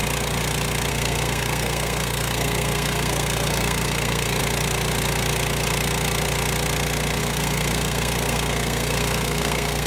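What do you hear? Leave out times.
Woodland Mills portable band sawmill's engine running steadily under load while its band blade saws lengthwise through a squared log.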